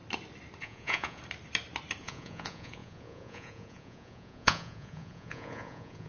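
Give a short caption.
Hands handling an optical computer mouse: scattered small plastic clicks and taps.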